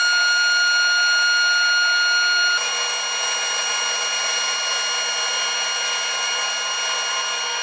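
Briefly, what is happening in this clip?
Band saw and dust-extraction shop vacuum running with a steady high-pitched whine while the saw slices slabs from a log.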